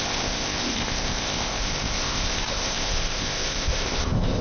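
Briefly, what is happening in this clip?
Ribs sizzling on a hot griddle plate as butter melts on them: a steady hiss with small crackles.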